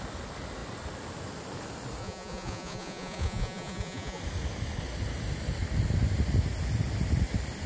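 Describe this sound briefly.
Waterfall on a river.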